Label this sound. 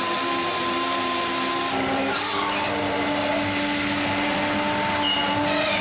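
drill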